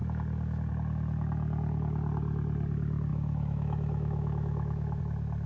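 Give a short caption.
Fiat 500 Abarth's 1.4 MultiAir turbocharged four-cylinder, fitted with a GT2860 big turbo, idling steadily.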